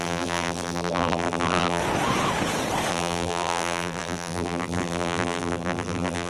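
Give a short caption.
Wind buffeting a helmet-mounted camera's microphone while skiing downhill, mixed with the hiss of skis on snow.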